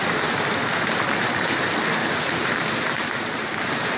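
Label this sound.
rain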